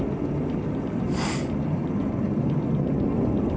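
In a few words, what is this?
jet aircraft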